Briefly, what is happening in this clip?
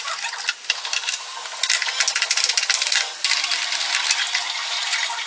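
Screwdriver clicking and scraping on small screws and the plastic casing of an IKEA SY sewing machine being taken apart, with the casing knocked and handled.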